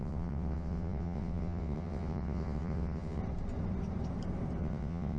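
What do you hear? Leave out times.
Semi-truck's diesel engine running steadily at low speed, heard from inside the cab as a constant low rumble with a steady hum.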